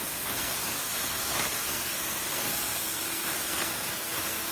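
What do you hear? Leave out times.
CNC plasma torch cutting 3/8-inch steel plate: a loud, steady hiss with crackling.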